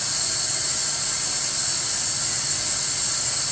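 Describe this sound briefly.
Steady hiss with a low hum underneath, from an LG system air conditioner's outdoor unit running.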